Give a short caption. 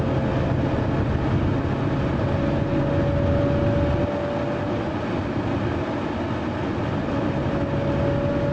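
Porsche 997 Carrera S's 3.8-litre flat-six heard from inside the cabin under hard driving.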